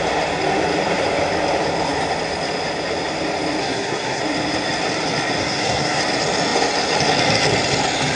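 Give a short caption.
Several OO gauge model locomotives running at once on the layout's track: a steady whine of several tones from their electric motors over the sound of wheels on rail.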